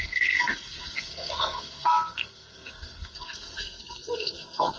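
Tongkol fish frying in hot oil in a wok, sizzling steadily as a metal spatula turns the pieces over. The spatula clacks sharply against the wok about one and a half seconds in, and again more softly near the end.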